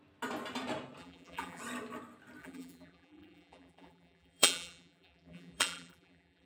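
Fish curry being tipped and scraped out of a steel kadai into a steel serving dish with a metal spatula, the food sliding and scraping for the first few seconds. Near the end come two sharp metal clanks about a second apart, the spatula knocking against the pans.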